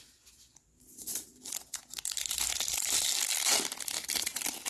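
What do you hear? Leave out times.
A Panini Revolution basketball card pack's wrapper being torn open and crinkled by hand.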